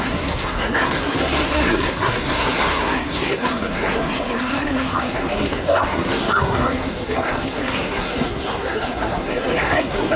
stuttgart, marktplatz, market
weekly market on the central market place - listen to the german schwäbisch accent
soundmap d - social ambiences and topographic field recordings
Stuttgart, Germany